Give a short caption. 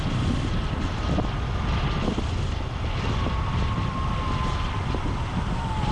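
Honda Super Cub C125's single-cylinder engine running while riding, with heavy wind rush on the microphone.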